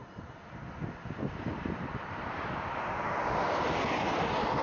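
A vehicle passing on the highway: tyre and engine noise that builds to its loudest about four seconds in and then begins to fade. Wind buffets the microphone in the first couple of seconds.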